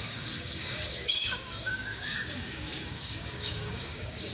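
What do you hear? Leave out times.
Common hill myna calling.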